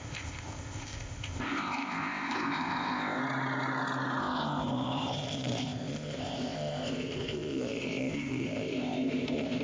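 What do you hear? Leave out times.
Tracked armoured vehicles (Bradley Fighting Vehicles) rolling past at low speed.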